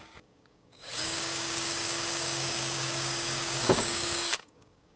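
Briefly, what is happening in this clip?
DeWalt cordless drill running as it bores through two clamped plywood templates.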